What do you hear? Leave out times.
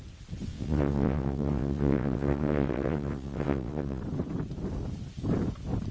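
Wind buffeting the microphone.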